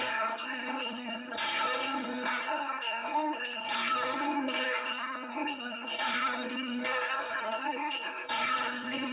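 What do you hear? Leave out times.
A single church bell with a counterweighted yoke swung full circle (rung "al vuelo").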